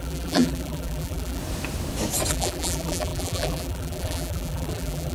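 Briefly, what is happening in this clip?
Fingers handling a sealed plastic blister pack of cards.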